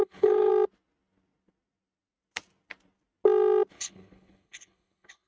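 Telephone ringback tone: a double ring of a buzzing tone, then about three seconds later one more ring that stops short. Faint clicks and rustles fall between the rings.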